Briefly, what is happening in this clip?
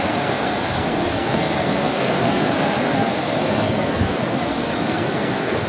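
Surf on a sandy beach: small waves breaking and washing up the shore, a steady rush of water.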